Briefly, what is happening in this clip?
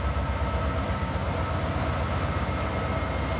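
Norfolk Southern train rolling by: a steady heavy rumble of locomotives and cars, with thin steady tones ringing over it from the wheels.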